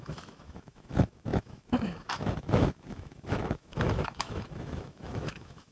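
Short, irregular rustles and scrapes of someone handling materials out of view, a few of them louder than the rest.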